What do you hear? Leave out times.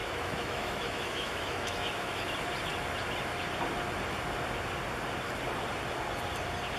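Steady low drone of a passing 1,700-TEU container ship's engine over a constant wash of noise, with faint high ticks scattered through it.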